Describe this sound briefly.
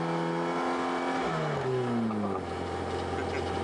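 Car engine heard from inside the cabin, pulling uphill.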